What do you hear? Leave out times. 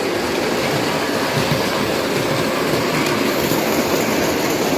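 Märklin H0 model freight train, a diesel locomotive pulling Ommi 51 open wagons, running steadily over metal model track.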